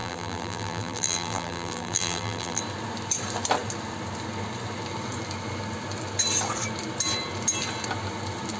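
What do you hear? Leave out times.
Greens and pumpkin in mustard-poppy paste sizzling steadily in a steel wok on a gas burner.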